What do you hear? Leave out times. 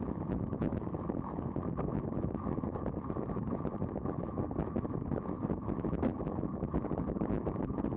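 Steady, loud wind rush buffeting a moving camera's microphone at about 27 mph, with road noise underneath.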